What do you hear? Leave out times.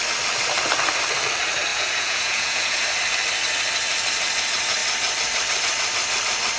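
Handheld drill running steadily at slow speed, turning a paddle mixer through water-based epoxy primer in a bucket, with a faint steady whine over an even churning noise.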